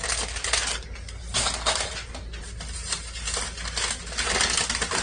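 White paper gift wrapping crinkling and rustling as it is handled and unwrapped by hand, with a short lull about half a second in.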